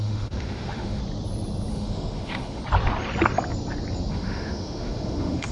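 Shallow lake water sloshing and splashing at the edge, with a short flurry of splashes about two and a half seconds in, over a steady outdoor background hiss.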